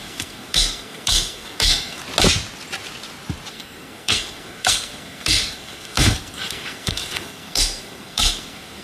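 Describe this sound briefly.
A hand tool striking wood again and again.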